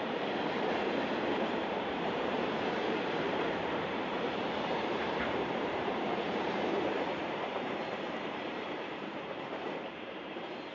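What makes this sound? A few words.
freight train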